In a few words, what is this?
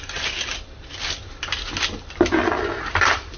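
paper and cloth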